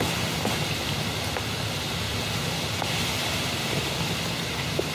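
Light rain falling: a steady even hiss, with scattered single sharp ticks of drops striking something close by.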